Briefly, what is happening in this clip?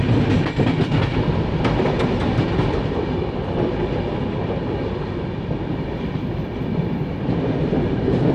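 Passenger train coaches rolling slowly through a station over jointed track and points, wheels clattering, heard from an open coach door.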